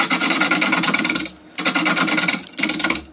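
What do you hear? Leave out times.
A wood lathe turning a honey locust bowl blank, with a hand-held gouge cutting into the spinning wood.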